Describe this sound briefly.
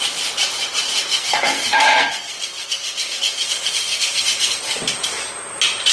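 Flour being worked through a hand sieve over a steel saucepan, fingers rubbing and tapping the mesh in a quick scratchy rhythm.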